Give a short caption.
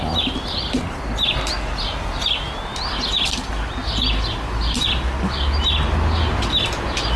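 A small bird chirping over and over.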